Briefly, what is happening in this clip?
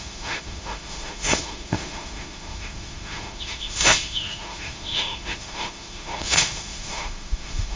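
Water tossed from a bucket at an American bulldog: a few short, sharp splashes and snaps.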